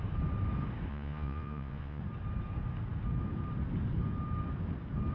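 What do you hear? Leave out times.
Warning beeper of a driverless 2000 Chevrolet Blazer running in autonomous mode, sounding an evenly repeating high beep over a low rumble.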